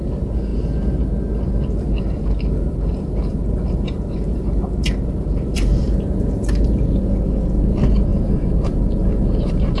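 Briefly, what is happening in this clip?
A person chewing and biting teriyaki and General Tso's chicken with vegetables, close to the microphone, with scattered small clicks over a steady low hum inside a car.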